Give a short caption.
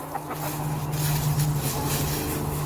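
A flock of chickens clucking while scratching and pecking through dry fallen leaves, with the leaves crackling and rustling under their feet.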